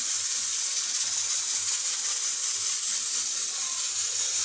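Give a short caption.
Thick vegetable curry sizzling in ghee in a pan, a steady hiss.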